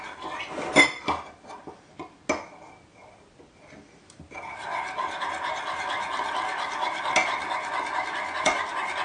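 Metal spoon stirring egg and Nutella in a ceramic mug: a few sharp clinks against the mug in the first half, then steady, fast scraping and stirring from about halfway in.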